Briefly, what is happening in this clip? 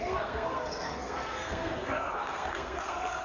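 A basketball being dribbled on a hardwood gym floor during a youth game, the bounces echoing in the large hall, with indistinct voices of players and spectators calling out throughout.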